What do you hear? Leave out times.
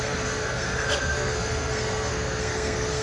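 Airport crash fire truck heard from inside its cab, running with a loud steady drone while it drives and pumps water at the same time.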